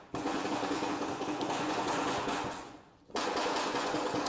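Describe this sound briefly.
A steady mechanical running noise with a dense rattling texture, along with metal scraping as hand pliers bend up the edge of the outlet hole in a galvanized sheet-metal gutter. The sound breaks off briefly several times.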